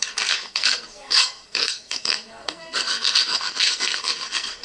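Hand file scraping back and forth over the freshly cut end of a 22mm copper pipe: a run of short, irregular strokes, quicker and closer together in the second half. It is deburring the ragged edge left by a blunt pipe slice cutter.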